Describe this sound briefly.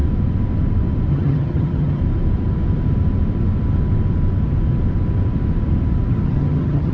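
Steady cabin noise inside a Boeing 787-9 airliner descending toward landing: a loud, even low rumble of airflow and engines with a thin, steady whine running through it.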